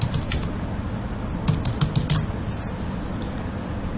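Computer keyboard keys being typed: a short run of clicks at the start and another about two seconds in, with no keystrokes after that, over a steady low background hum.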